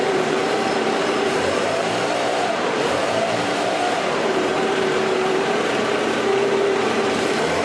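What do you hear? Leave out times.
Several freshly rebuilt Stihl BR600 backpack blowers' 4-MIX engines running together, loud and steady.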